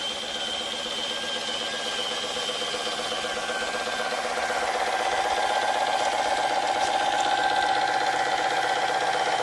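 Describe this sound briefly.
Electric RC heavy-haul truck (a Tamiya Knight Hauler rebuilt as a Mack Titan) driving.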